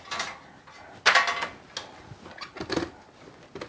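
Handling noises of a small personal blender being moved into place on a countertop: light knocks and clicks, with a louder scrape about a second in and a few more clicks near the end.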